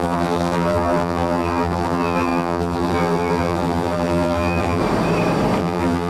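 Steady outdoor background rumble with no distinct event, joined by a few faint, short high chirps.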